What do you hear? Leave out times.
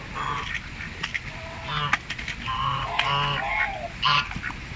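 White Pekin ducks quacking, a steady string of short calls repeated throughout at irregular intervals.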